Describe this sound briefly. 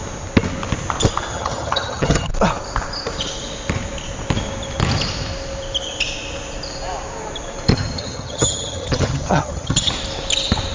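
Basketballs bouncing on a hardwood gym floor.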